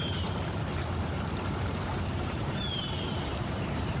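Steady running water, with a short falling whistle-like bird call twice, once at the start and again about three seconds in.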